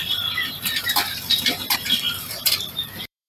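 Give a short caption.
Mice squeaking faintly in high chirps while scrabbling over a wire fan guard and loose grain, with many small clicks and rustles.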